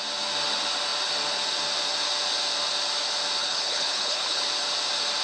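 FM radio static: the steady hiss of an FM receiver module sitting on an empty frequency at 87.5 MHz, played through an STK4141 stereo amplifier and its speakers. It fades in over the first half second, with a few faint steady tones beneath the hiss.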